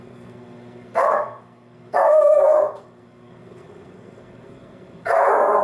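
Small curly-coated dog barking three times, the middle bark the longest, with a short faint yelp just before the first.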